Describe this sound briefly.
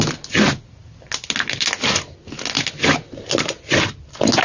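Thick, sticky slime being stretched and folded by hand, giving rapid wet clicks and crackles as it pulls apart and trapped air pockets pop. The sound comes in bursts with brief pauses.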